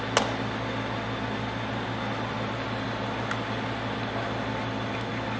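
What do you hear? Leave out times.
Steady background machinery hum.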